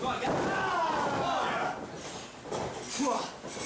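Shouting voices of a small ringside crowd and wrestlers, with a heavy thud of a wrestler being slammed onto the wrestling ring mat.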